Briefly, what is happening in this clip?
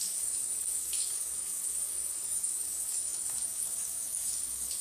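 Water splashing and dripping on a wet shower floor, with scattered faint ticks over a steady low hum.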